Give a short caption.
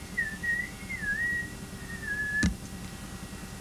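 A person whistling a short, wandering tune, a single pure note sliding up and down.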